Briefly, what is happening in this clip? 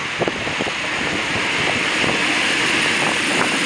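The twin General Electric J85 turbojets of a Cessna A-37 Dragonfly running at high power on the runway.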